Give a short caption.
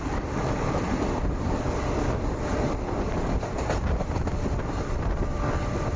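Passenger express train running at speed, heard from a coach window: a steady rumble of the coach wheels on the rails with air rushing past the microphone.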